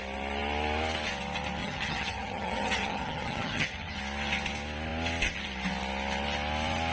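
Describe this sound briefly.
Backpack brush cutter's small petrol engine running hard while cutting dry grass and weeds, its pitch rising and falling again and again as the load on the cutting head changes, with scattered short clicks.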